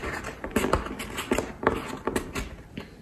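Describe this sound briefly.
Thin chipboard pieces being handled and pressed together on a tabletop: a run of light taps, scrapes and clicks as the glued sides of a gift box lid are fitted into their slotted edges.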